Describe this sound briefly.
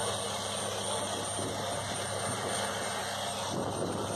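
Longtail boat's inboard engine running steadily at speed, under a steady rush of wind and spray past the hull.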